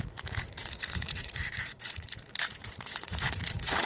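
Crinkling and crackling of a trading-card booster pack's foil wrapper as it is handled and crumpled, loudest near the end.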